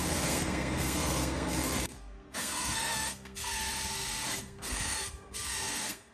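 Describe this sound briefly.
Hose-fed paint spray gun hissing steadily with a steady hum under it as it coats a motorcycle frame.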